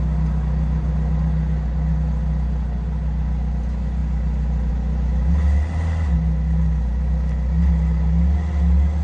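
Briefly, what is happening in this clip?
A sports car's engine idling with a steady low rumble.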